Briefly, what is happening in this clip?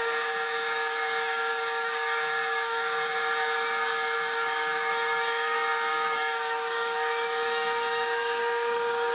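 A handheld rotary tool, the spindle of a 3D-printed CNC mill, whines steadily while its 2 mm two-flute flat end mill cuts through black laminated chipboard, with the rasp of the cut over the whine.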